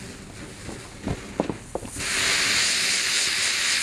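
Catherine wheel firework: a faint fizz with a few sharp crackles, then about two seconds in a loud steady hiss of spraying sparks.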